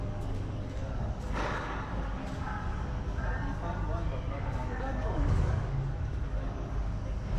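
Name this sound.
motorcycle engine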